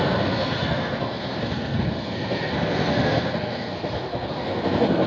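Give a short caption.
Coaches of an express train running past at speed: a loud rushing rolling noise with wheels clattering over the rail joints, surging and easing as the coaches go by.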